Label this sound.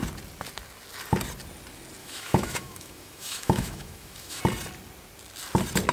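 cleaver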